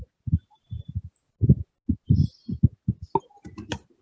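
Computer keyboard keystrokes heard through a video-call microphone as a quick, irregular string of short, low thumps.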